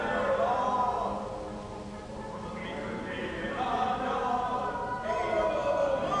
Neustadt-Nord, Cologne, Germany - Neighbours singing
Neighbours singing in the backyard.
21 June, 23:14